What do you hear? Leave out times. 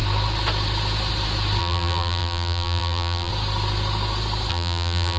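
Heavy diesel engines of a stuck Ashok Leyland tipper lorry and a JCB backhoe loader running together.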